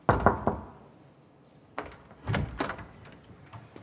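Knuckles knocking on a closed door: a quick run of about three knocks just after the start, then a few more thumps about two seconds in.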